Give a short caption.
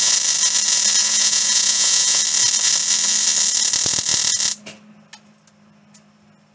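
Wire-feed welder arc crackling as a bead is run on the sheet-steel floor pan.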